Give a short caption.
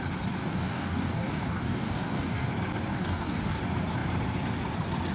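Rice combine harvester's engine running steadily as it cuts the field, a loud, even, low hum.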